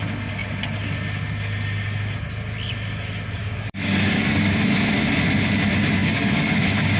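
Kubota combine harvester's diesel engine running steadily as it harvests, a low hum with a mechanical din over it. About three and a half seconds in, the sound cuts out for an instant and comes back louder.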